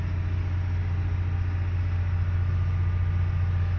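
Running engine machinery giving a loud, steady low hum with no change in pitch; it is the noise that makes the room loud.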